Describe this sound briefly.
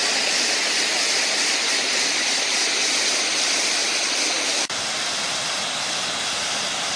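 Steady rush of water from a cascading waterfall, broken by a few abrupt cuts.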